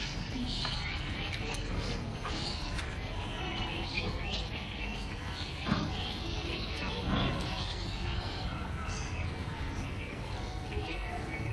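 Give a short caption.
Outdoor ambience of birds chirping and calling in short scattered notes over a steady low background noise.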